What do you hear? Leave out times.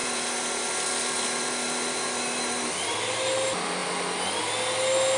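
Electric pressure washer motor and pump running as it feeds a snow foam lance.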